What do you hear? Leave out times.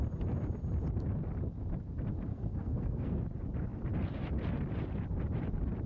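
Wind buffeting the microphone: a loud, steady low rumble of gusts.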